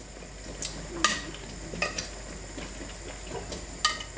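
A long-handled spoon stirring a thick, chunky stew in an enamelled pot, with a few light scrapes and knocks of the spoon against the pot.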